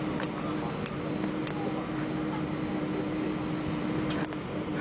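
Cabin noise of an Airbus A320-232 taxiing after landing, heard beside the wing: its IAE V2500 engines at idle give a steady hum with a steady low tone, and faint ticks now and then.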